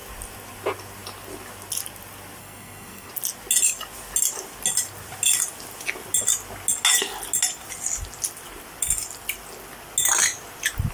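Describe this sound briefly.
Metal fork clinking and scraping against a bowl of noodles in a run of short, irregular clicks, with low chewing sounds in between.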